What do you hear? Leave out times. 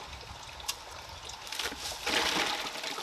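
Water gushing and splashing.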